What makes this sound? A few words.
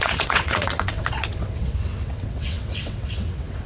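clicks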